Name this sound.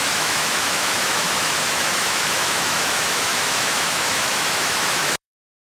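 noise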